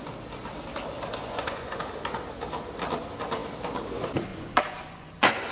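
Skateboard wheels rolling over a concrete sidewalk, ticking over the joints in the slabs. About four and a half seconds in comes a sharp clack of the tail popping, then a hard hit as the board lands on a metal bench rack and scrapes along it.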